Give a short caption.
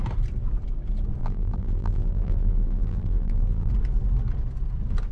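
4x4 vehicle driving on a rough off-road track: steady low engine and road rumble, with scattered knocks and rattles.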